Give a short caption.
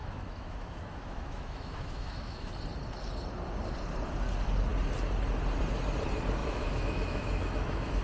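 Road traffic.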